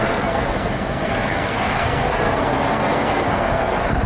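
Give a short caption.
Passenger train passing through the station at speed.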